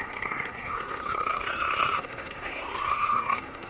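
Small electric ride-on toy quad bike's motor whining as it drives over concrete, in two stretches that waver in pitch and drop away as it stops.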